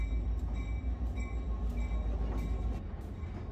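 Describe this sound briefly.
Diesel locomotive No. 501 rumbling past at low speed as it pulls into the station.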